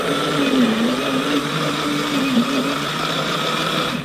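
Small battery motor of a handheld drink mixer running, spinning water in its lidded cup. It makes a steady whirr whose pitch wavers slightly, and it cuts off suddenly near the end.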